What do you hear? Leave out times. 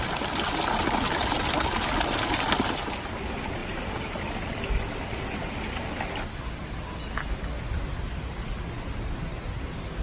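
Rain and running water.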